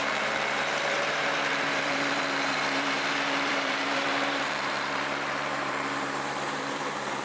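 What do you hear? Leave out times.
LKT 80 forestry skidder's diesel engine running steadily.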